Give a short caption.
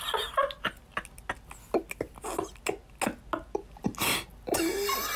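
A rapid, irregular string of short clicks and brief clipped bits of voice.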